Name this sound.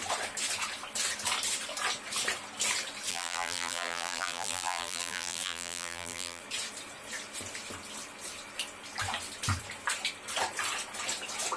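water splashing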